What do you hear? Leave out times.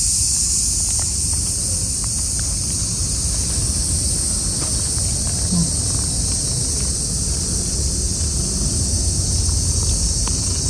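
Steady high-pitched chorus of insects, with a low rumble underneath and a few faint clicks.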